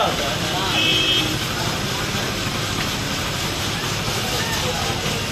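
Steady background street traffic noise with faint voices near the start, and a short high-pitched tone about a second in.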